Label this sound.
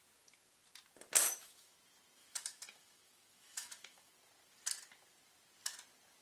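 airsoft cylinder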